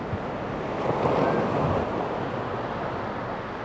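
Ocean surf washing onto a sandy beach: a steady rush that swells about a second in and then eases off.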